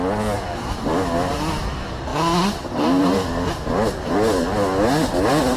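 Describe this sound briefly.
Dirt bike engines revving, the pitch climbing and dropping again and again, with a few sharp knocks and clatter.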